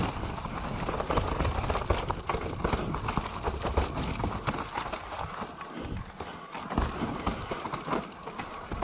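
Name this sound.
rattling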